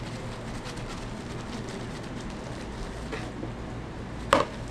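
Steady crackling sizzle of oil on a hotteok griddle, with one sharp clink of a metal scoop about four and a half seconds in.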